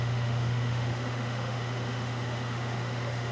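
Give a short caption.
ILG Model 123 XQ explosion-proof fan's freshly rebuilt electric motor starting and running, with a steady low hum and a faint high whine over the rush of air from the spinning blade. It runs smoothly with no bearing noise on its new bearings.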